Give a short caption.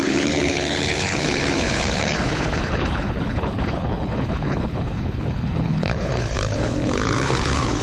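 Several motocross dirt bike engines revving on the starting gate.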